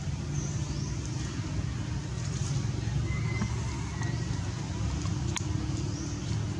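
Steady low rumble with two sharp clicks, one just after the start and one about five seconds in.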